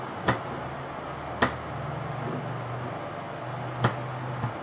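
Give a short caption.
Knife chopping on a cutting board.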